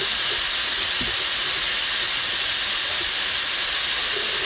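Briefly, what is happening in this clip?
Kitchen faucet running into a sink piled with soap suds: a loud, steady hiss.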